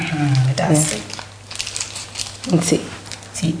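Brief bits of women's speech, with short crinkling and handling noises in the pauses between them.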